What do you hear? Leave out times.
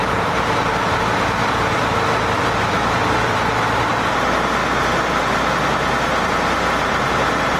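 John Deere 9620R four-wheel-drive tractor's diesel engine idling steadily.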